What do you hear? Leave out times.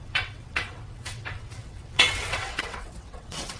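Movement sounds of solo sword practice on a wooden floor: four sharp taps in quick succession.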